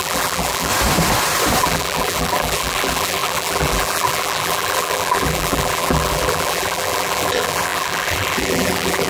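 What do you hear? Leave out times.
Chopped onion and garlic sizzling in oil in an aluminium pot while a wooden spatula stirs and scrapes through it, with light scattered clicks.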